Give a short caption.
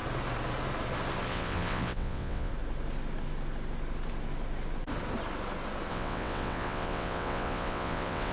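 Car engine and road noise heard from inside a vehicle, a steady low hum with a constant rushing hiss. The sound changes abruptly a few times.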